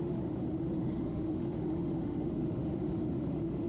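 Steady cabin noise inside a Boeing 737-700 in flight: its CFM56 jet engines and the airflow over the fuselage, heard from a window seat over the wing, with a strong low hum.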